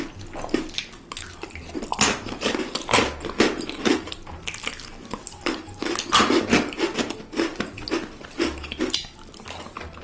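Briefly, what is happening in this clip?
Close-miked eating: many crisp bites and chewing of chocolate-coated biscuits and chocolate snacks, with spoon clinks and scrapes on plastic pudding cups.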